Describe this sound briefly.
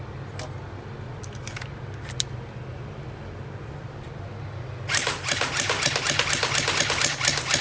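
CYMA CM030 electric airsoft Glock firing on full auto.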